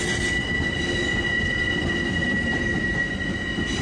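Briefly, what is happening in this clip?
Long Island Rail Road M7 electric multiple-unit cars rolling past close by: a steady rumble of wheels on rail under a high, steady wheel squeal that drops out briefly a few times.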